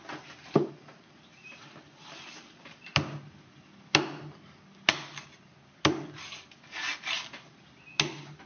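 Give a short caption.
Large knife chopping through a slab of skin-on wild boar pork into a wooden chopping board.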